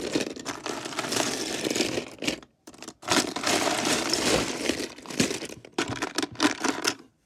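Loose plastic Lego bricks and minifigures clattering and rattling as a hand digs through a box full of them, in two long stretches with a short break about two and a half seconds in. It stops shortly before the end.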